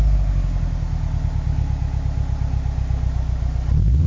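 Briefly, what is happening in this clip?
2008 Subaru Impreza WRX's turbocharged flat-four running through an SPT aftermarket exhaust, heard at the tailpipes: idling.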